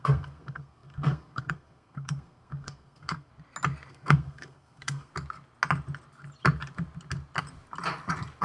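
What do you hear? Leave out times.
Irregular small clicks and light knocks of a screwdriver and a wooden robot chassis being worked and handled on a hard countertop, as the screws of the plastic ball-caster base are finished and the chassis is turned over and set down.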